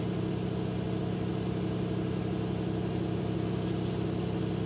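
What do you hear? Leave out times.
Polar 115X guillotine paper cutter running with a steady machine hum.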